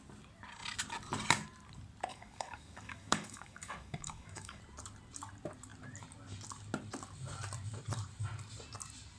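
A dog gnawing and crunching on a hard chew stick: a run of irregular sharp cracks and clicks, the loudest about a second in.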